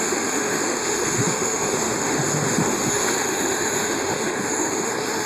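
Coleman Dual Fuel camp stove burner running steadily under a pan of rice.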